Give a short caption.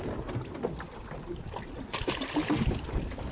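Wind buffeting the microphone over water lapping against a small boat's hull, with scattered clicks and knocks from handling a fish and fishing tackle.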